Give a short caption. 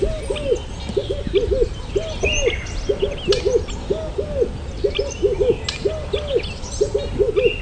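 A chorus of birds.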